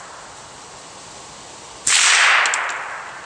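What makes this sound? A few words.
rifle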